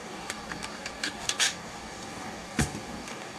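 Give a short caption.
Hard plastic clicks, knocks and a short scrape as a Makita 18V battery and a homemade battery adapter are handled and slid onto a Skil cordless drill. Scattered clicks.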